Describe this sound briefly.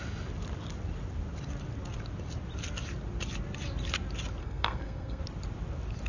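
Grilled catfish being pulled apart and chewed: scattered small crackles and clicks.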